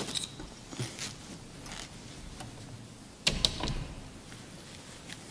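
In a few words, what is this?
door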